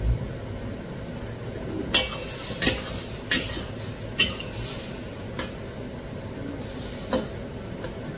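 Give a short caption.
A metal wok spatula stirring sliced mushrooms in a steel wok, clinking and scraping against the pan at irregular moments, about a dozen times. A steady frying sizzle runs underneath.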